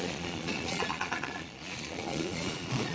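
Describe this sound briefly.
Pakistan Railways passenger coaches rolling past on the rails. There is a steady rumble.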